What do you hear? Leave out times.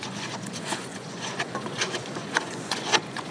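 A metal masher pounding and scraping cooked eggplant in a metal frying pan, giving irregular clicks and taps, with a steady background hiss.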